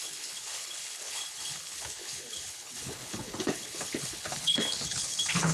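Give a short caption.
Miniature goats moving about on straw bedding in a barn.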